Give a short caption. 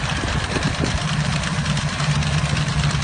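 Small red vintage tractor's engine running steadily at idle, a constant low hum.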